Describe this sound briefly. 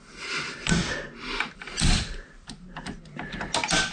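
Circuit breaker in a subpanel being snapped on and off by hand.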